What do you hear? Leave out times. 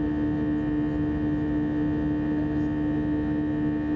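Airbus A321 jet engines and airflow heard from inside the passenger cabin during the climb after takeoff: a steady drone with a strong low hum and a thinner whine above it.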